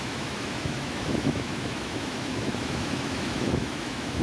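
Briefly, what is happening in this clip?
Fast mountain river rushing over boulders in white-water cascades: a loud, steady rush of water with irregular low churning underneath.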